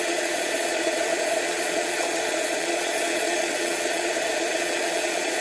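A steady hiss with a faint steady tone, from a small bench fume-extractor fan running.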